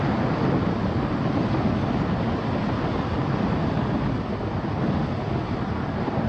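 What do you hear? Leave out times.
Steady road and wind noise of a car driving at speed, with a few brief swells of hiss.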